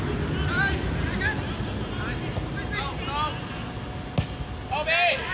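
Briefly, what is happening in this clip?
Footballers calling and shouting to each other across the pitch.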